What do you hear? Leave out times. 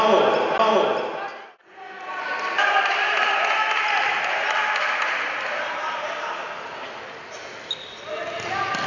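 Futsal match sound in a sports hall: a ball being kicked and bouncing off the wooden floor, with voices over a background of spectators.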